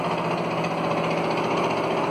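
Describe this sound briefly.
Stationary engine running steadily under load, driving a sugarcane mill (trapiche) through a belt and pulley while cane is fed through its rollers.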